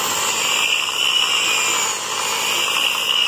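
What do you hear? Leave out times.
Handheld electric rotary sander with a 60-grit paper disc running against a wooden boat hull, a steady high whine that wavers slightly in pitch as it grinds the dirty surface off the planks.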